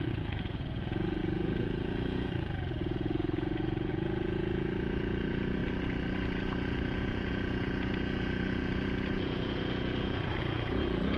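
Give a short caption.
Single-cylinder dual-sport motorcycle engine running under way on a trail, its pitch rising and falling several times as the throttle opens and closes.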